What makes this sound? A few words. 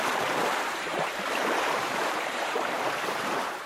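waves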